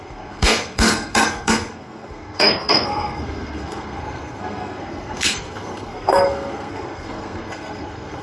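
The hard, woody shell of a bel (wood apple) is struck repeatedly with a steel tool to crack it open: a quick run of sharp knocks. Two more single knocks come a few seconds later.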